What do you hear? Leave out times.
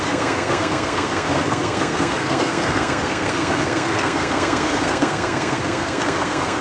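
Heavy hailstorm with rain: a steady, dense clatter of countless hailstones striking the ground and nearby hard surfaces.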